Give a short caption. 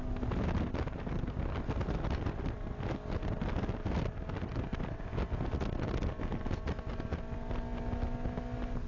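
2013 Scion FR-S's flat-four engine with an aftermarket header, heard from inside the cabin, running hard near 6,000 rpm at full throttle. Its pitch climbs slowly and drops back briefly several times, over wind and road noise.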